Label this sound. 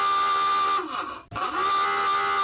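alarm horn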